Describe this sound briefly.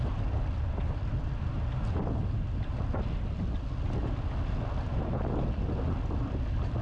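Wind buffeting the microphone of a handlebar-mounted GoPro on a moving vintage road bicycle, a steady low rumble, with frequent short knocks and rattles from the bike over the trail surface.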